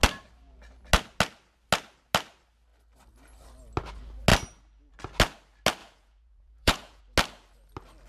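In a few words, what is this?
pistol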